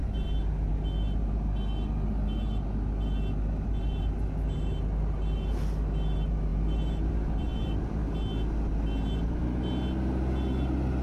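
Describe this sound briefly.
JCB 3DX backhoe loader's diesel engine running under load.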